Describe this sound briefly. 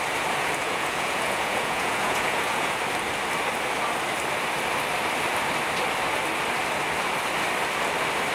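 Heavy monsoon rain pouring steadily onto a paved path and splashing off the wet surface.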